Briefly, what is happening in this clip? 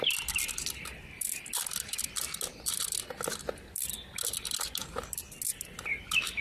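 Small pearls clicking and clinking against one another and the mussel shell as fingers pick them from the flesh into a palm.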